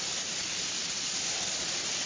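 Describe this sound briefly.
Oxy-acetylene powder flame spray gun running continuously with a steady, high hiss from its flame and gas jet as it sprays molten metal powder onto a workpiece.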